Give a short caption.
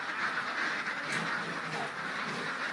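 A flock of itik ducks quacking all at once, a dense, unbroken chatter of many birds.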